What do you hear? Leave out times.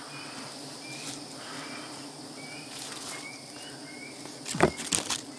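Branches knocking and leaves rustling as a man climbs a tree and grips its limbs, with several sharp knocks.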